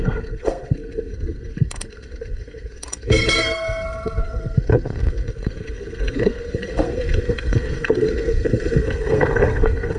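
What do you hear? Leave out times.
Muffled underwater sound from a camera in a waterproof housing on a night spearfishing dive: water movement and gurgling over a steady low hum.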